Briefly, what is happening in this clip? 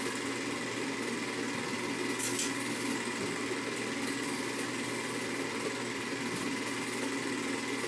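Home-movie film projector running with a steady mechanical whir that does not change.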